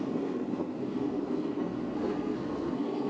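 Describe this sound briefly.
Shin-Keisei 500-series electric car with nose-suspended traction motors running, heard from inside the driver's cab: a steady running rumble with a few faint wheel clicks over the rails.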